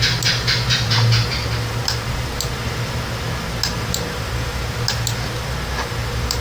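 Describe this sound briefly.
Computer mouse and keyboard clicks: scattered single clicks.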